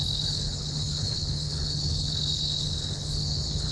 i was shown to this location by my hosts at cape trib farmstay, sam, jordan and andrew, on my last night in cape tribulation as this area was privately owned by them. while i wanted to record further away from cape trib they strongly suggested this area and since i could feel they didn't feel like driving further away i thought i would give the place a go. the recording ended up being a bit of a dissapointment for me as you could still hear the road very clearly as well as the drones of the generators from the town. fortunately when jordan and i went to pick up the microphones a few hours later he felt like driving to the marrdja mangroves about 20 minutes drive away where i originally wanted to record and i ended up getting a fantastic recording there at one in the morning! i still do like this recording though.
recorded with an AT BP4025 into an Olympus LS-100.
4 January 2014, 22:00